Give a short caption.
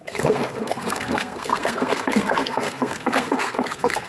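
Water sloshing and splashing in a plastic basin as a muddy plastic toy vehicle is scrubbed by hand underwater.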